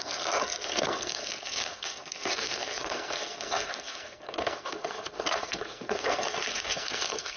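Plastic shrink wrap being torn off a trading-card box and crumpled in the hands, a dense crinkling with many sharp crackles.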